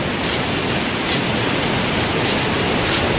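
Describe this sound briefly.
Steady hiss of rustling dry leaves, growing a little louder.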